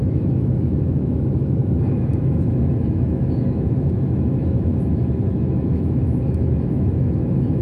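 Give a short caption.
Steady roar of a Boeing 737-700 in flight, heard from a window seat in the cabin: the CFM56-7B turbofans and rushing airflow make a deep, even rumble with a faint hum over it.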